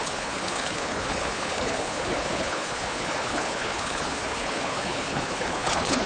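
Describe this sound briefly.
Steady rushing of flowing water.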